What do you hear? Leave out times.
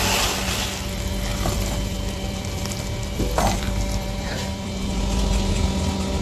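Shredded chicken and onion sizzling in a non-stick frying pan while a spatula stirs and scrapes through it, with scattered scrapes and clicks.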